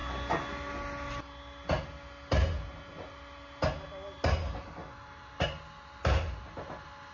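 Dent-puller slide hammer knocking as it yanks on a pulling tab attached to a car's rocker panel: four pairs of sharp metal knocks, a lighter one followed by a louder one. A steady hum stops about one and a half seconds in, before the knocking starts.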